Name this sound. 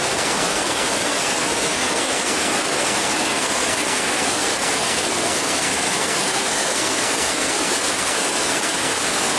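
waterfall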